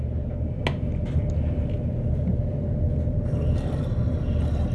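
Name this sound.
water tap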